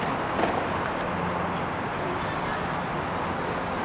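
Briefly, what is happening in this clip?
Steady downtown city ambience: a constant hum of road traffic with no distinct event standing out.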